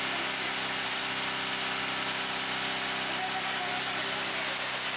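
Small engine of a hydraulic rescue-tool power unit running steadily at constant speed, keeping the hydraulic tool on its hose pressurised.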